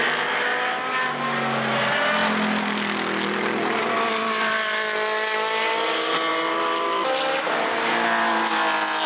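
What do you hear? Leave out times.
GT race cars with V8 engines, a Mercedes SLS AMG GT3 and Ferrari 458s, passing one after another at speed, engine pitch repeatedly rising and falling through gear changes and braking for corners.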